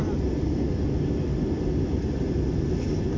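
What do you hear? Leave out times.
Steady low roar of an Airbus airliner in flight, its jet engines and rushing airflow heard from inside the passenger cabin.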